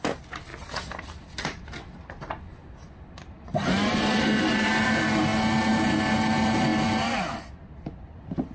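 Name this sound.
paper shredder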